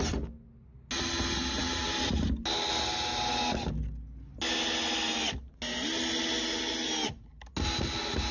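Cordless drill-driver driving screws through vinyl seat upholstery into a wooden plank. The motor whines in about six short runs of a second or so each, starting and stopping as each screw is driven.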